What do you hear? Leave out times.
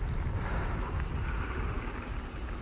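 Wind buffeting the microphone: a steady low rumble with hiss over it, broken by a couple of faint clicks.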